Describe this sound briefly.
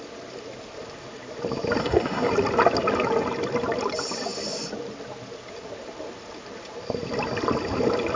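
Open-circuit scuba breathing underwater.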